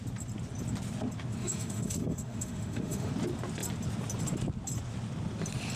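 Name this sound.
ship deck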